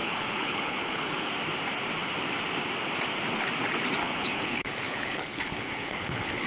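Steady rushing of running water. Near the end, a few sharp knocks and clacks from an off-road mobility scooter's wheels going over rocks.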